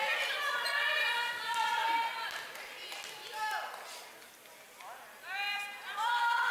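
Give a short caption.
Volleyball rally with the ball slapping hands and floor in sharp knocks, and players calling out.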